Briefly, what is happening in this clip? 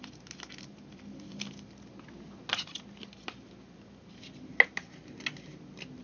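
Trading cards and plastic card holders being handled.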